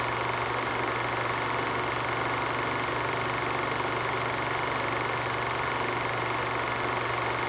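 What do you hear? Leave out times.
A steady, unchanging mechanical whir with a constant hum and hiss.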